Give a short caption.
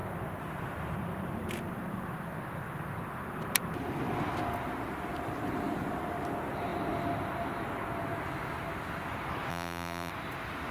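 Airbus A320 jet airliner's twin engines running at takeoff power: a steady jet rumble as the aircraft rolls down the runway and climbs away.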